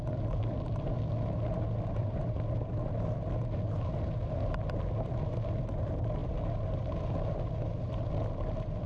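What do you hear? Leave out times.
Steady, loud rumble of riding a bicycle: wind on the microphone and tyre noise, with scattered faint ticks.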